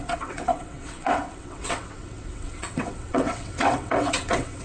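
A spatula scraping and knocking against a kadhai while sliced onions are stirred in oil, heard as a string of sharp clicks and scrapes that come quicker in the second half.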